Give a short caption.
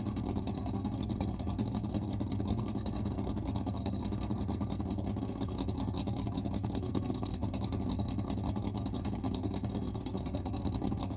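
Yamaha OX66 250 HP two-stroke V6 outboard idling steadily on a cold start after winterizing, burning off its fogging oil.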